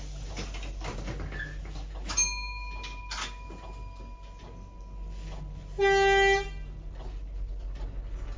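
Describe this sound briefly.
Tyne and Wear Metrocar (Class 994) standing at a station and setting off.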